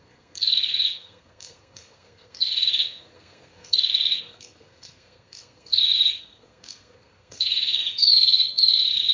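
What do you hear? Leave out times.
Female prinia (prenjak) giving its trilling 'ngetir' call over and over.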